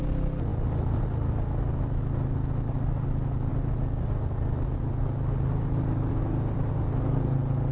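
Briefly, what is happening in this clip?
Harley-Davidson Road Glide ST's Milwaukee-Eight 117 V-twin running on the move.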